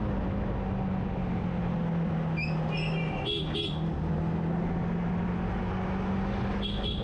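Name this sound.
motorcycle engine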